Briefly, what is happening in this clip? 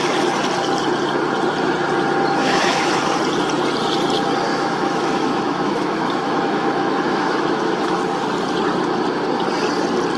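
Tugboat's engine running steadily under load while towing a grounded schooner free, with a steady rush of churning water.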